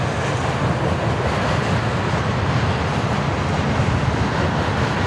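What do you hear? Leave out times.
Freight cars of a long mixed freight train rolling past.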